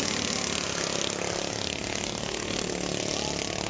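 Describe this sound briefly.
Several racing lawn mowers' small engines buzzing together as they lap a dirt track, their pitch rising and falling as they speed up, slow for the turns and pass by.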